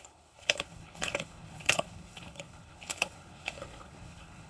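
Blue Bay Shepherd chewing a raw meaty bone, a string of sharp, uneven crunches as its teeth break through meat and bone, the loudest at the very start and about two seconds in.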